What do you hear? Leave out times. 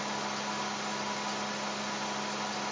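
Spinning rotor of a coil-and-magnet generator test rig running at a steady speed, a continuous mechanical hum with a steady whine.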